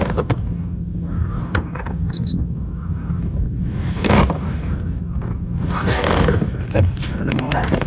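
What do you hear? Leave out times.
Knocks and rustles of gear being handled on the plastic kayak.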